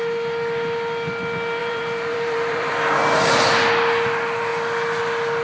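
Outdoor tornado warning siren sounding a steady tone. A vehicle passes on the highway about three and a half seconds in, its tyre noise swelling and fading.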